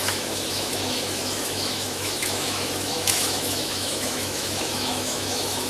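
Soft, wet squishing as bread stuffing is pushed by hand into a small raw quail, with a few faint clicks against a steady low hum.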